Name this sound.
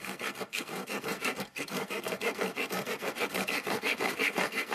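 saw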